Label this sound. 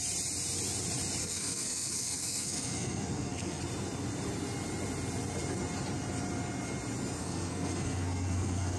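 steam locomotive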